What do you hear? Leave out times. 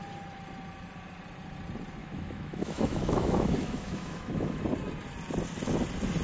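Telehandler's diesel engine idling steadily.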